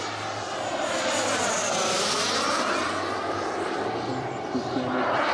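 Turboprop engine of a large scale RC model Pilatus PC-21 running in flight overhead. It grows loudest about two and a half seconds in, where its pitch dips and then rises again, and swells once more near the end.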